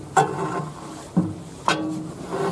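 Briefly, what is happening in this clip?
Heavy hammer striking steel on a mini excavator.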